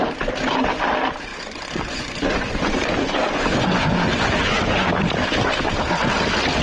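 Mountain bike rolling down a rocky trail with loose stones: the tyres crunch over stone and the bike rattles with a steady run of clicks and knocks, getting louder after about two and a half seconds.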